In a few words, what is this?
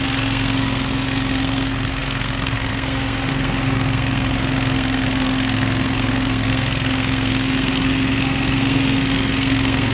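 leaf blower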